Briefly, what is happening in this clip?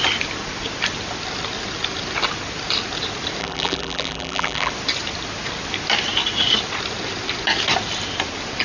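Metal chopsticks clicking and scraping against a metal sheet pan while gathering wet ramen noodles, with soft stirring sounds from the noodles. The sharp clicks come in three clusters.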